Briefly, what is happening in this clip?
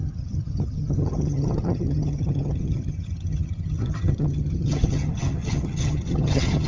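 GAZ-66 army truck's V8 engine running steadily as the loaded truck crawls through dense dry brush.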